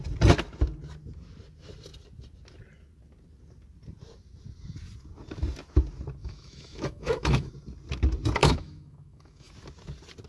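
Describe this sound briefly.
Clicks, scrapes and knocks of a power seat and its bolts being worked into place in a C4 Corvette.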